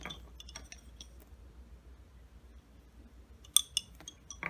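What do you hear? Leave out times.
Wooden lace bobbins clicking against each other as they are handled and crossed, in irregular runs of light clicks with a few duller knocks.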